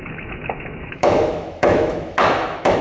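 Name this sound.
hammer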